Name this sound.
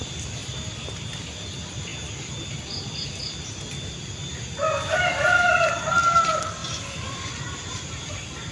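rooster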